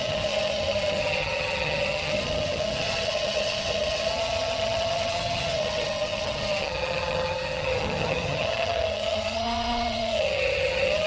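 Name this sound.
drone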